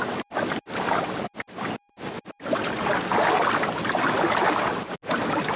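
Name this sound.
canoe paddling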